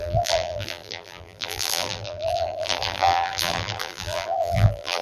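A dove cooing: three short low coos about two seconds apart, among scuffing footsteps and knocks.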